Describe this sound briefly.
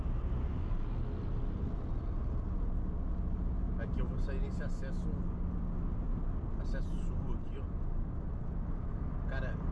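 Steady low drone of a Mercedes-Benz Sprinter van's diesel engine and road noise, heard from inside the cab while cruising at highway speed. Short stretches of an indistinct voice come and go over it.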